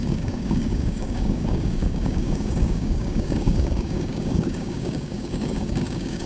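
Dog sled running fast over a packed snow trail behind a sled-dog team: a steady, rough low rumble of the runners on the snow, starting abruptly just after the beginning.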